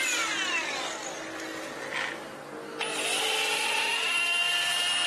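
Electric paint polisher's motor winding down with a falling pitch in the first second. About three seconds in it starts up again, rising in pitch and settling into a steady whine as the pad cuts oxidized paint on the aircraft's fuselage.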